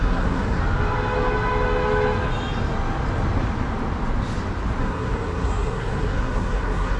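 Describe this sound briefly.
Busy city street traffic.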